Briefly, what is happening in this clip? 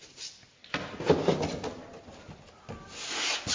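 Thin plywood pieces being handled and laid into a wooden door frame: irregular light knocks of wood on wood and a few longer rubbing swishes as hands slide across the plywood.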